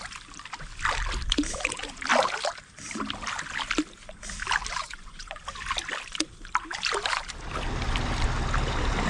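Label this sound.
kayak paddle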